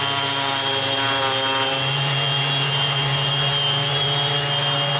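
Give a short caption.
Random orbital sander running steadily on an epoxy-and-wood tabletop, with a high whine over a lower hum. The tone shifts a couple of times.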